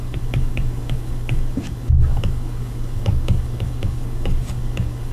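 Stylus tip tapping and ticking on an iPad's glass screen during handwriting: a scatter of light, irregular clicks, with one louder low thump a little over one and a half seconds in, over a steady low hum.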